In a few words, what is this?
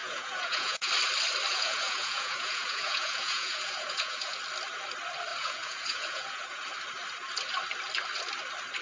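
dripping water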